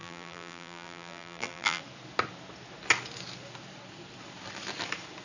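About half a dozen light, sharp clicks and taps of a spoon and a wire whisk against a plastic mixing bowl as baking powder is spooned into sponge-cake batter and folded in.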